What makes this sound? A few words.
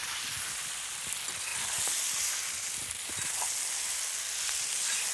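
frying food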